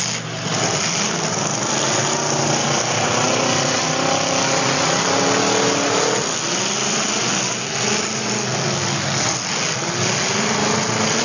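Engines of several stock-class demolition derby cars revving, their pitches rising and falling and overlapping, over a steady wash of noise.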